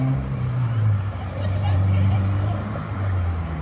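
Road traffic: car engines passing on the street, a low hum that swells twice and slowly shifts in pitch.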